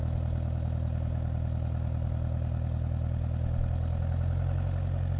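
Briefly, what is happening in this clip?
Airplane engine running with a steady low hum.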